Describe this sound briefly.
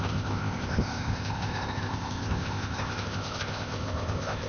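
John Deere tractor's diesel engine running steadily under load while driving a round baler, with the baler's machinery whirring as it picks up straw.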